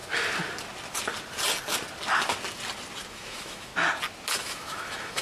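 Cardboard packaging being ripped and handled: a string of short, irregular tearing and rustling noises, the loudest a little past three and a half seconds in.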